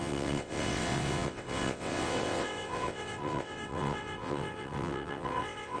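Aerial fireworks banging and crackling overhead. From about two and a half seconds in, a horn joins, sounding rapid short toots about three times a second.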